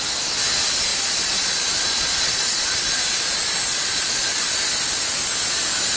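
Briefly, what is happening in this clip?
Large electric power saw cutting through a hard, heavy old oak plank.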